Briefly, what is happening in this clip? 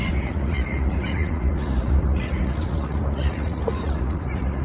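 Steady low rumble of city traffic.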